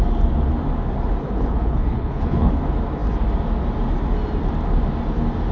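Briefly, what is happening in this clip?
Steady road and tyre noise with a low engine drone, heard inside the cabin of a Honda Civic hatchback driving on a highway.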